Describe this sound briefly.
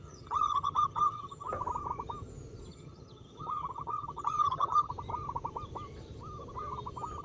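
Zebra doves (perkutut) cooing.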